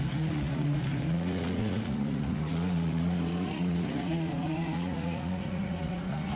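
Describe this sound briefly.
Mitsubishi rally car's engine revving hard as it drives away on a muddy gravel stage.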